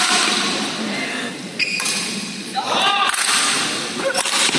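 Badminton rally: rackets striking the shuttlecock with several sharp cracks, over the steady noise of a sports hall.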